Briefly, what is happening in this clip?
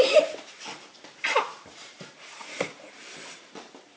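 Children straining and breathing hard during an arm-wrestling match.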